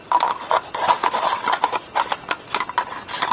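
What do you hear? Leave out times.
Small plastic clicks and rubbing from a Nikon 50mm f/1.8G lens and its plastic caps being handled. A few single clicks come first.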